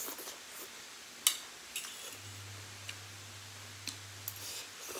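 Someone eating instant noodles: a metal fork clinks against the bowl several times, the sharpest click about one and a half seconds in, with short slurps of noodles near the start and again near the end. A low steady hum runs underneath through the middle.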